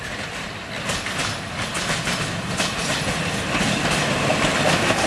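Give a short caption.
Orange CFR class 82 diesel-hydraulic locomotive hauling a passenger train as it approaches.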